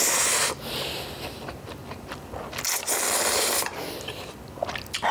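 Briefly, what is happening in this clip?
A person slurping ramyeon noodles off chopsticks.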